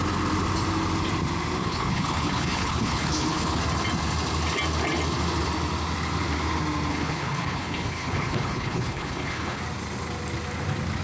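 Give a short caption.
Diesel engine of an 8-ton dump truck running as it drives along a dirt track.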